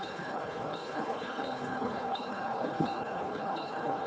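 G scale model Norfolk Southern diesel locomotive moving slowly, its onboard sound system playing diesel engine sound with a locomotive bell ringing steadily, about two to three strikes a second.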